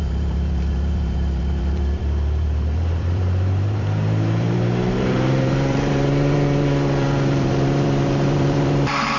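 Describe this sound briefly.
Cessna 210 Centurion's six-cylinder piston engine and propeller coming up to full power for the takeoff roll.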